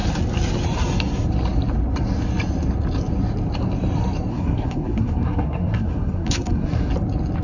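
A person chewing a mouthful of burger, with a few faint clicks, over a steady low hum inside a car cabin.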